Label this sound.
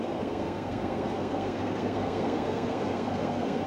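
diesel locomotive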